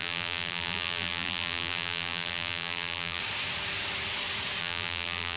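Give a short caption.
Plasma cutting torch on a CNC gantry profile cutter cutting through steel plate: a steady hiss with a faint steady tone underneath.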